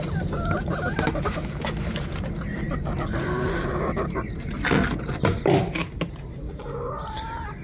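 Hens clucking softly, with several sharp loud knocks a bit past halfway. It opens with a dog chewing and crunching apple peel, heard as a run of small clicks.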